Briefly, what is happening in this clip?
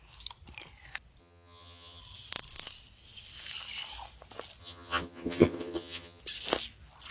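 Close-up eating sounds: a person slurping noodles and chewing.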